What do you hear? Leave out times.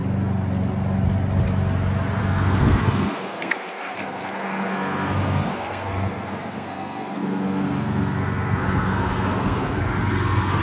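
A steady low engine hum.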